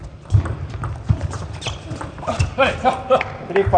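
Table tennis ball clicking back and forth off the bats and the table in a rally, a sharp click every third of a second or so, with a raised voice in the second half.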